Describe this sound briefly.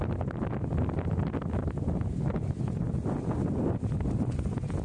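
Wind buffeting a phone's microphone.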